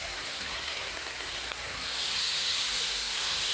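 Heavy rain falling, a steady hiss with a few sharp ticks of drops, the loudest a little under one and a half seconds in.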